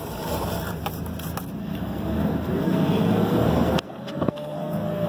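Mazda B3000 pickup's 3.0-litre V6 pulling away from a stop heard from inside the cab, its revs climbing, then a sudden dip about three and a half seconds in as the manual gearbox is shifted up, after which the engine pulls on again.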